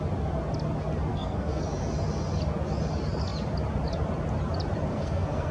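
Steady low rumble of distant traffic. Faint, short high bird calls are scattered over it, with a brief twittering between about one and a half and three seconds in.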